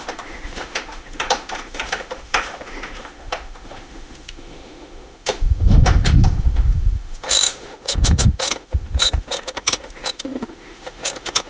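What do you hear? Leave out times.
Hands working on a car's hard steel brake line and its fittings: scattered small metal clicks and clinks.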